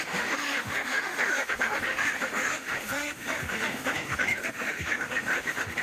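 A flock of domestic ducks quacking loudly and continuously, with many calls overlapping.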